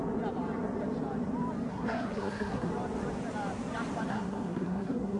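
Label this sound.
jet aircraft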